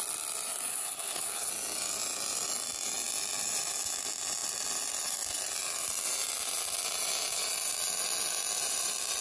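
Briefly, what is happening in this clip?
Welding arc of an automatic longitudinal seam welder burning steadily along a sheet-metal seam: a continuous sizzling hiss.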